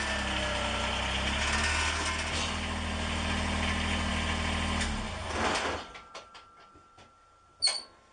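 Kubota compact tractor's diesel engine running steadily, then shut off about four and a half seconds in. Afterwards a few light clicks and knocks, with one sharper click about seven and a half seconds in.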